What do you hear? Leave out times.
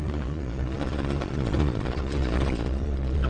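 Steady low rumble of engine and road noise heard from inside a moving vehicle's cabin.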